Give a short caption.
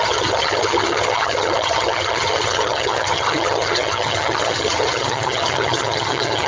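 Shallow creek water running and splashing over rocks in a small riffle: a steady rush with fine, constant splashing.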